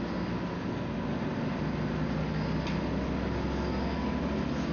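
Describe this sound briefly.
Passenger train interior noise: the rumble of the running train grows steadily louder.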